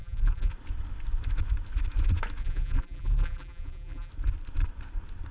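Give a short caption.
Mountain bike riding along a bumpy dirt forest trail, heard from the rider's action camera: an uneven low rumble of wind and ride vibration on the microphone, with frequent short rattles and knocks from the bike over the ground.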